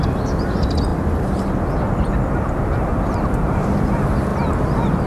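Outdoor wetland ambience: a steady low rumble throughout, with scattered short high chirps of small birds and faint distant waterfowl calls.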